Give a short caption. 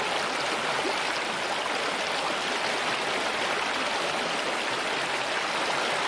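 Shallow mountain stream rushing over rocks and small cascades.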